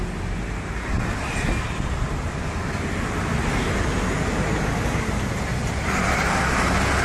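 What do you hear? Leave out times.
Street traffic with heavy trucks driving past close by.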